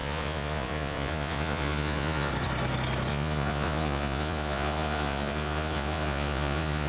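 Piston engine and propeller of a single-engine light aircraft running steadily, heard from inside the cockpit as a loud, even drone with a low hum.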